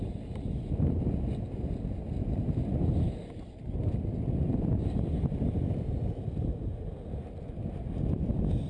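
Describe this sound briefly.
Wind rushing over a helmet-mounted GoPro on a BMX bike at racing speed, mixed with its tyres rolling over packed dirt.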